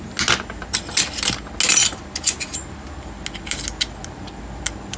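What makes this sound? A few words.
fishing reel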